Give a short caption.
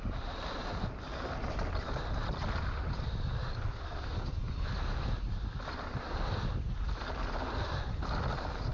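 Wind rushing over the camera microphone of a mountain bike riding fast down a dirt and gravel singletrack, over the steady rumble of the tyres on the trail. Now and then brief rattles and knocks as the bike goes over rough ground.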